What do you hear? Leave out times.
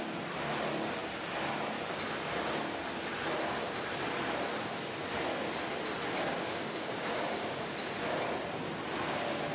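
PET bottle washing line running: water churning in a float-sink washing tank as the paddle drum pushes plastic flakes through it, over a steady machine hum.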